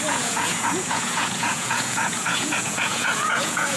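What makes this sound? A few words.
dog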